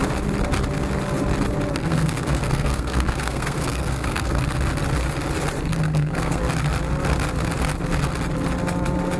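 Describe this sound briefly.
Honda Civic rally car's engine at full throttle, heard from inside the cabin.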